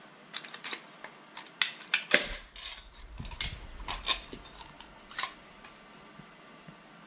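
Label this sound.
cordless drill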